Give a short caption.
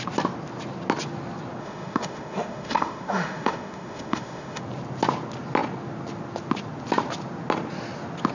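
A tennis ball rallied off a wall with a racket: sharp pops from the racket strikes, the ball hitting the wall and bouncing on asphalt.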